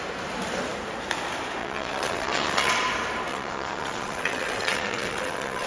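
Sled hockey play on ice: a few sharp clicks and knocks of sticks, sled picks and puck on the ice over steady rink noise.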